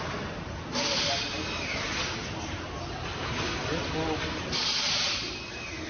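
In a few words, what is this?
compressed air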